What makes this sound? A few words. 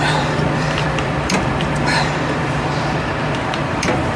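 motor pulley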